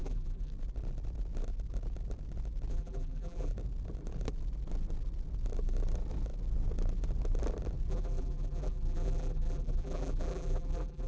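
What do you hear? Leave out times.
A car driving, heard from inside the cabin.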